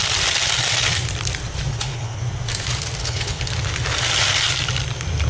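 Plastic instant-noodle packet crinkling in three bursts as it is shaken out over the pot, over a steady low rumble.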